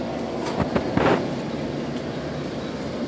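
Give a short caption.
Indoor shop room tone: a steady mechanical hum under a general noise bed.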